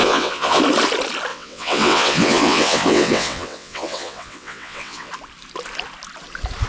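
Hooked carp thrashing in shallow water at the shore as it is being landed: a run of irregular splashes for about four seconds, then settling down.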